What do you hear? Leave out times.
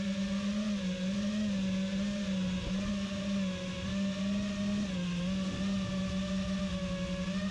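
FPV quadcopter's electric motors and propellers whining at a steady pitch that wavers slightly as the throttle changes, heard loud from the camera on board.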